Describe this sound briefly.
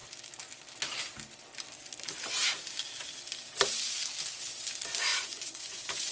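Tortillas sizzling on a hot nonstick electric griddle while a plastic slotted spatula scrapes and taps the griddle surface, sliding under and flipping quesadillas.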